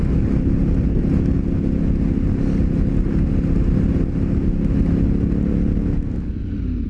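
Motorcycle engine running steadily at highway speed, heard from on board, under wind and wet-road hiss. Near the end the engine note falls as the bike slows.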